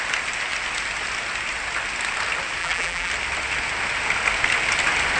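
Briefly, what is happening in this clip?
Heavy rain pouring down steadily: a dense, even hiss that swells slightly and eases again.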